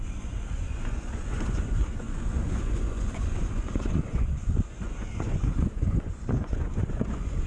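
Wind rushing over the camera microphone at downhill speed, with the rattle and repeated knocks of a mountain bike bouncing over a rough, wet dirt trail; the knocks come thickest in the second half.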